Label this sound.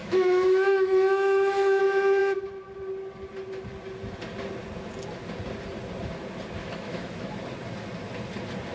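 steam locomotive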